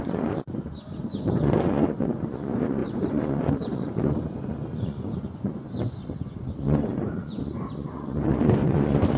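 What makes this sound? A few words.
wind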